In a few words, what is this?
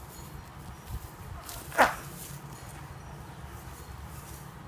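human voice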